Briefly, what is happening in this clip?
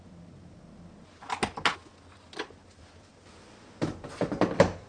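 Short plastic clicks and knocks from hands handling a Cuckoo Twin Pressure electric rice cooker and its open lid.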